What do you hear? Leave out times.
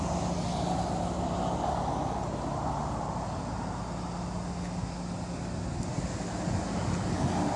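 Road traffic noise: passing vehicles and a steady low hum.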